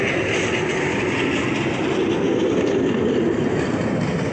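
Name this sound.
jet airliner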